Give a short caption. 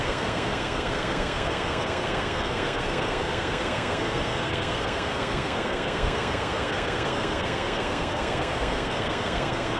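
River water rushing steadily over a rocky bed, a continuous even wash of noise.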